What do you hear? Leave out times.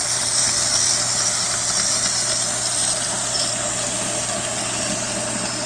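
N scale model freight train running on its track.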